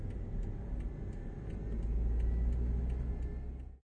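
Car traffic rumble heard from a moving car: a steady low drone of engine and tyres on the road that swells a little midway, with faint light ticks about three times a second, cutting off suddenly at the end.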